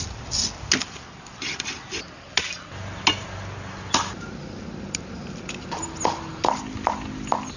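A large knife chopping swordfish into steaks on a wooden tree stump: about eight sharp single chops, three spaced well apart, then a quicker run of five near the end.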